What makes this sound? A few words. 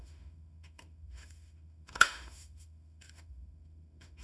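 paper punch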